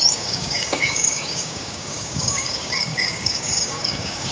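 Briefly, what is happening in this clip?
Insects chirping in a fast, even pulsing rhythm, with a few short scattered chirps and low rustling underneath.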